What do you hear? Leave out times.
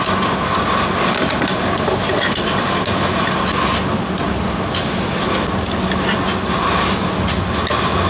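Plastic Lego bricks clicking and snapping as pieces are handled and pressed together: scattered sharp clicks, a few louder snaps, over a faint steady hum.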